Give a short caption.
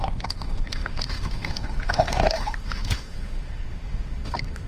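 Water sloshing and gurgling, heard through a camera held under the water of a rocky tide pool, with scattered sharp clicks and a few louder surges.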